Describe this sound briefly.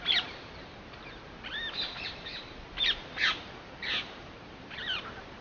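Birds chirping.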